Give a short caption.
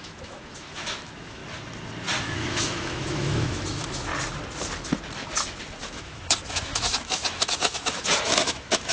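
Knife cutting through a foam box lid.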